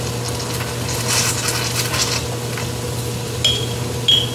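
Browned ground beef sizzling in a hot wok as grease is drawn off with a stainless steel turkey baster, over a steady low hum. Near the end, two sharp ringing clinks of the metal baster against the glass jar that holds the grease.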